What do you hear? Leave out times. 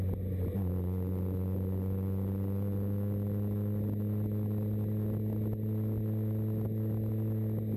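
Stock exhaust of a 2008 MINI Cooper base (R56) with its 1.6-litre four-cylinder, recorded right at the tailpipe while driving, a little distorted and tinny from the close camera. The engine note holds steady at cruising revs.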